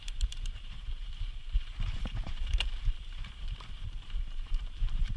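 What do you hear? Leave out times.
Mountain bike riding down a rough dirt and rock trail: a low rumble of wind buffeting and ground noise on the rider's camera.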